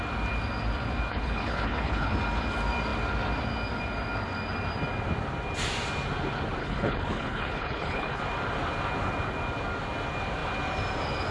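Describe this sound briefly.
Two EMD GP38-2 diesel locomotives with 16-cylinder EMD 645 engines, running as they roll slowly through a grade crossing, under the steady ringing of the crossing's warning bell.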